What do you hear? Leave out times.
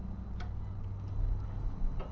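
Light metal clicks and clinks of a VW 1.9 L ALH turbodiesel crankshaft being lowered into the block and settled onto new main bearings and thrust washers.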